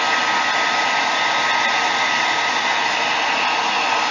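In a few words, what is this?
hair dryer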